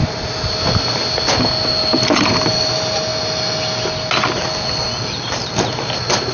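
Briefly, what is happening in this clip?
A Kabolite RC hydraulic excavator at work: a steady high whine from its electric pump.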